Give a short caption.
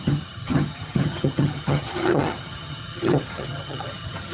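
Knife chopping and slicing on a cutting board.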